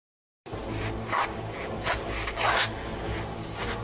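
A moment of dead silence, then outdoor background with a low hum, over which sneakers scuff a few times on a concrete path, with a sharp click between the scuffs.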